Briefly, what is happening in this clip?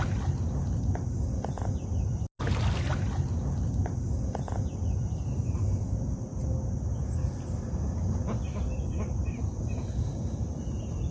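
Outdoor ambience: a steady low rumble, a constant high-pitched insect drone, and scattered faint bird chirps.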